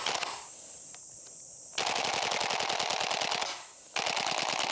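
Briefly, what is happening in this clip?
KSC TAR-21 gas blowback airsoft rifle firing on full auto.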